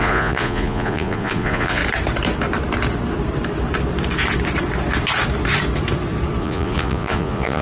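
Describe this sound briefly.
Irregular small clicks and taps of hands handling a boxed SSD and the opened computer's parts, a few of them sharp and loud, over a steady low background hum.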